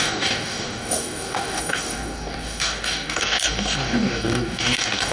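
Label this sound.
handling noise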